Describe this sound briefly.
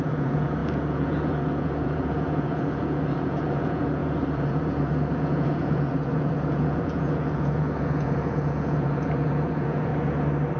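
Steady cabin drone of an Airbus A320-214 in flight: constant engine hum from its CFM56 turbofans with a low steady tone and airflow rush, unchanging throughout.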